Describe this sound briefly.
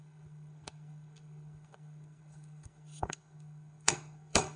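Handling noise from a phone camera being picked up and moved.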